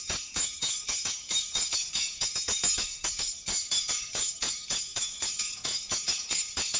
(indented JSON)
{
  "title": "maison, Rue LIB, Dakar, Senegal - scissor boiy",
  "date": "2020-03-05 14:16:00",
  "latitude": "14.71",
  "longitude": "-17.46",
  "altitude": "28",
  "timezone": "Africa/Dakar"
}